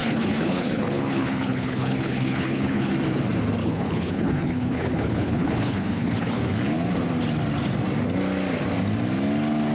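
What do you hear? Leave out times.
Several demolition derby cars' engines running and revving at once, their pitches rising and falling as the drivers accelerate and back off.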